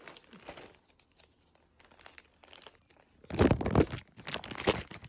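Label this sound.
plastic bag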